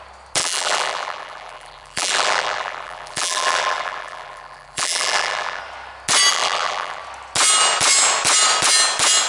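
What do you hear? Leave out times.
IWI/Umarex UZI semi-automatic pistol in .22LR firing at steel targets.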